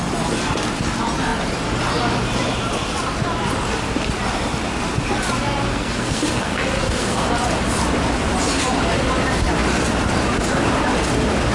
a small alley, Traffic Sound, Traditional Market, Zoom H4n + Rode NT4
New Taipei City, Taiwan